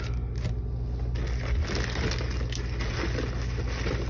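Clear plastic sticker packaging crinkling and rustling in short, soft bursts as a bundle of paper stickers is handled and put back in its sleeve.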